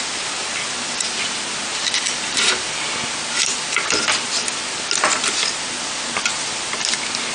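Light, scattered clicks and taps of hands handling ESC wires against a carbon-fibre hexacopter frame and its distribution plate, about ten small ticks at irregular intervals.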